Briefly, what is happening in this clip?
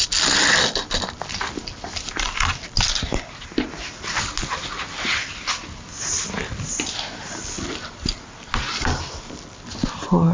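Handling sounds from marking quilted fabric.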